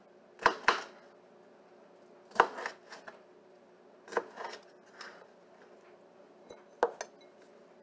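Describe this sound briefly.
A kitchen knife chopping fresh broccoli on a plastic cutting board.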